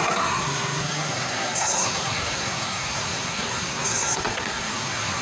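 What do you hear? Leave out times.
Steady high-pitched insect drone.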